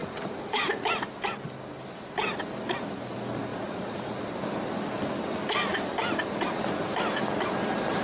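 A person coughing in bouts of short hacks: a cluster about a second in, a couple more around two and a half to three seconds, and another run from about six seconds on. Behind the coughs is a steady machinery noise from the mill floor.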